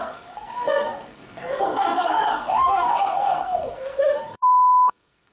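Excited voices and laughter, cut off about four and a half seconds in by a steady, high-pitched censor bleep lasting about half a second, then dead silence.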